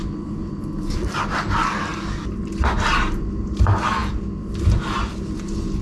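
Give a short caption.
Knife cutting raw chicken breast on a wooden cutting board: longer scraping strokes as the blade is drawn through the meat, and short knocks as it meets the board.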